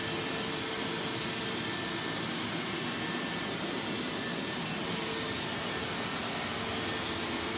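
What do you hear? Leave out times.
Hoover Max Extract upright carpet washer's motor starting up with a rising whine and running steadily as it is pushed over carpet.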